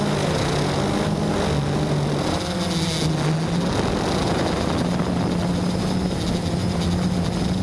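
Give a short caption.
Electric motors and propellers of an FPV drone heard from its onboard camera.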